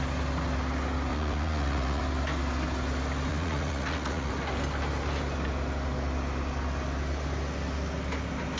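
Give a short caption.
Heavy diesel excavator engine running steadily.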